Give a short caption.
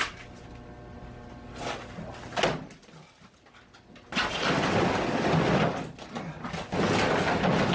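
A 2009 Polaris Shift 550 snowmobile being manhandled off a pickup truck.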